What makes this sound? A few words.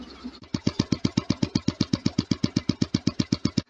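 Stirling engine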